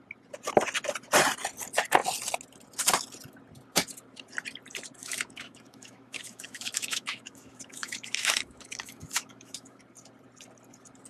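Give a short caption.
Close-up eating sounds from a cup of instant noodles: chewing and mouth noises, with scattered clicks and rustles from handling the paper bowls and packaging.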